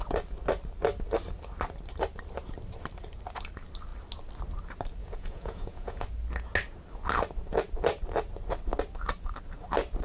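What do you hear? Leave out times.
Close-up biting and chewing of eating chalk pieces dipped in wet clay paste: a dense run of crisp crunches and sharp cracks, coming in clusters, with chewing between them.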